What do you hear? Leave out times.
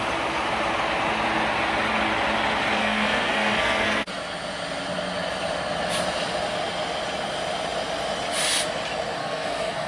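Diesel-hauled freight train rolling past, its locomotive engines running over the steady rumble of the cars.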